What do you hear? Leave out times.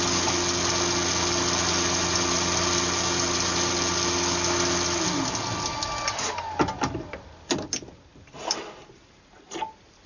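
Chinese mini lathe running steadily with a high whine.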